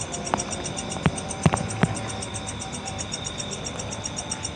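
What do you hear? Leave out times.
Crickets chirping steadily in an even, rapid rhythm over a continuous high insect drone.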